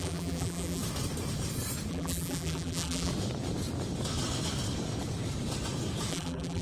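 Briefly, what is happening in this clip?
Freight train's boxcars and tank cars rolling past close by.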